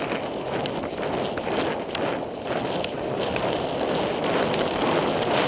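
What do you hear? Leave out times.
Wind rushing over a helmet camera's microphone as a horse canters.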